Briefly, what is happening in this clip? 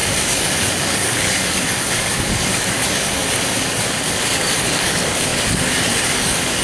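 Strong gusting wind in a snow squall, rushing and buffeting the microphone.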